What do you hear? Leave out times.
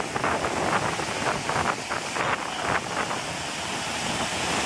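Surf breaking and washing up the beach, with strong wind buffeting the microphone.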